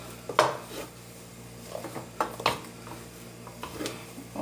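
A spoon stirring a thick, cooked flour dough in a metal pot, knocking and scraping against the pot's side and bottom in about six irregular strokes. The dough is starting to come away from the pot, the stage at which it is nearly done.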